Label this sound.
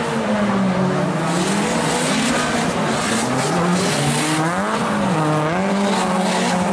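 drift car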